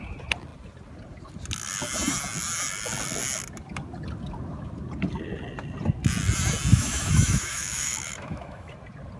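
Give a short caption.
Conventional fishing reel being cranked under the heavy load of a hooked sturgeon.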